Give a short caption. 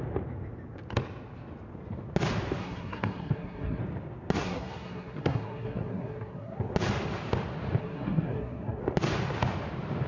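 Professional display fireworks (class F4 aerial shells) bursting in quick succession.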